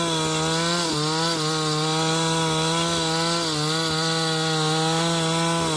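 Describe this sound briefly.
Chainsaw running at high revs while cutting through timber.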